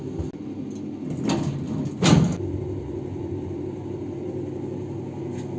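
Passenger lift's stainless steel sliding doors closing with a thud about two seconds in, over a steady hum inside the lift car.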